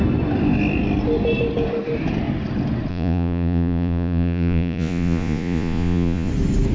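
A car driving, its engine and road noise heard from inside the cabin as a steady, dense low rumble.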